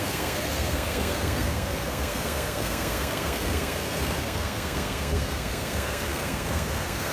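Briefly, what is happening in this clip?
Fast water rushing and churning through the concrete channel of an amusement-park water ride, a steady rushing noise with a fluctuating low rumble.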